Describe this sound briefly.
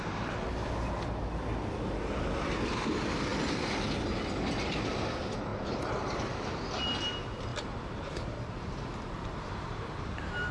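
City street traffic and road noise heard from a moving bicycle.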